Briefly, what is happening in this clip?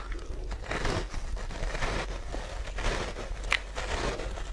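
Matcha-powdered shaved ice being bitten and chewed: a dense, unbroken run of sharp crunches and crackles.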